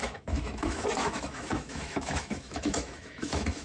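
Long cardboard box being opened by hand: a few short taps and scrapes of cardboard as the lid comes off and the flaps are lifted.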